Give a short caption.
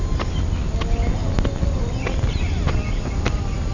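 Steady high-pitched drone of insects, with scattered sharp clicks and knocks.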